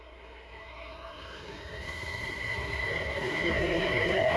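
Toei 6300-series subway train pulling away from the platform. Its electric traction drive whines, rising in pitch for about two seconds and then holding steady, while wheel and running noise grows louder as the cars start to pass.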